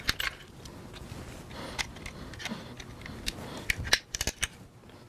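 Light, irregular clicks and scrapes of small sharp-pointed retaining clips being pried off a plastic motorcycle console's speaker-grille mounts with a small flat screwdriver, with a quick cluster of clicks about four seconds in.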